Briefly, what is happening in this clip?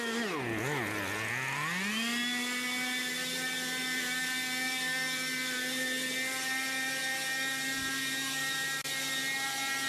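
Handheld leaf blower running, blowing dust out of a paint booth.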